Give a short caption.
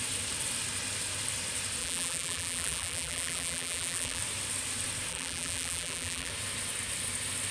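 Duck meat and celery sizzling in a hot wok.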